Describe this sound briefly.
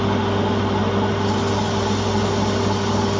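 Small bench metal lathe running steadily with an even motor and gear hum.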